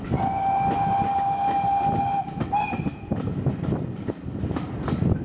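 A steam locomotive's whistle sounds one long blast of about two seconds, then a short one, over the continuous rumble and clatter of the carriages' wheels on the rails.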